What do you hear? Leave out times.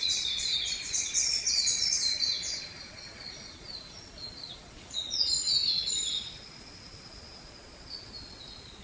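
Forest birds singing in the dawn chorus.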